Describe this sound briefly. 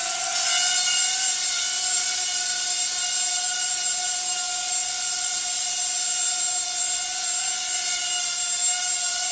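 Hubsan H107D micro quadcopter's four small motors and propellers whining steadily in flight, the pitch wavering slightly up and down as it hovers and moves about.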